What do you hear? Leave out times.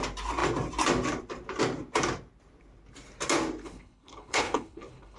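A motherboard being fitted into a metal PC cabinet: irregular clicks, knocks and scraping of the board and its metal case.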